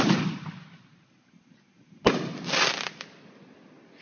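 A consumer aerial firework goes off. It launches with a loud pop and a fading hiss, and about two seconds later a sharp bang and about a second of hiss follow as the shell bursts into a spray of sparks.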